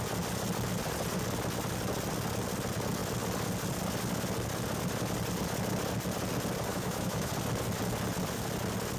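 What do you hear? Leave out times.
Dragster engine running loud through open headers at a steady idle.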